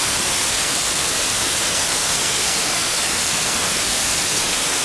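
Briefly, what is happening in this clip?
Steady static hiss like white noise, strongest in the high end.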